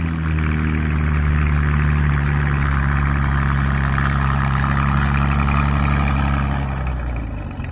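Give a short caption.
Engine of an Sd.Kfz. 135 Marder I self-propelled gun, the Delahaye petrol engine of its Lorraine 37L tracked chassis, running steadily as the vehicle drives closer.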